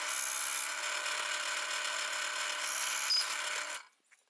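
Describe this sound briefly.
Drill press running and boring into a strip of reddish hardwood.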